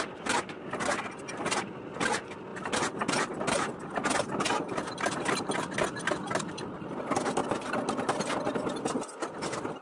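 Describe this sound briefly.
Factory machinery.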